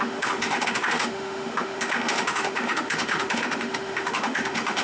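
Typing on the Tandy 1000 SX's keyboard: a quick, uneven run of keystrokes with a brief pause after the first few, over a faint steady hum.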